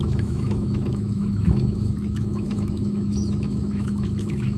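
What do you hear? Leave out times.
A steady low hum with a few faint ticks and scrapes while fish pieces are pressed into flour.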